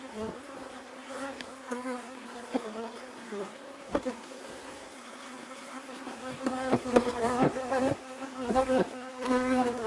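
Honeybee colony in an opened hive buzzing, a steady hum. In the second half a run of short bumps and knocks comes through over the buzzing.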